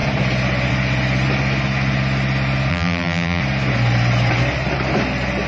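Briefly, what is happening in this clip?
Kobelco SK03 hydraulic excavator's diesel engine running steadily as the arm and bucket are worked, its low hum swelling and easing with the hydraulic load. Several sharp clunks break through.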